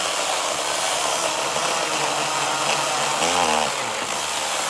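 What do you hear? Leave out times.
Milwaukee M18 Fuel cordless chainsaw's brushless electric motor running under load as the chain cuts through a dry log, the whine dipping in pitch a few times as the chain bites.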